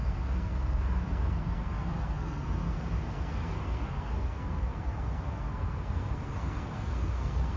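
Steady traffic noise from many cars driving on a multi-lane urban expressway: a continuous low rumble of tyres and engines that swells and eases slightly as vehicles pass.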